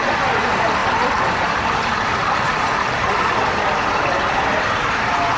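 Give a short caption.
Steady, dense background rumble and hiss like road traffic or a busy bus terminal.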